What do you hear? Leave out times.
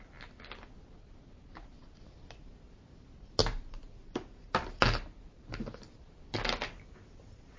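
Hard plastic parts of a take-apart toy truck clicking and knocking as a small child handles them and works a toy screwdriver. Scattered clicks throughout.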